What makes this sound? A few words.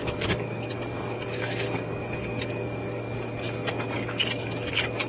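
sewing machine parts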